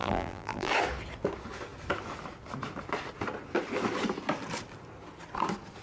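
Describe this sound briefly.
Cardboard packaging being handled and opened: a sleeve slid off and a box lid lifted.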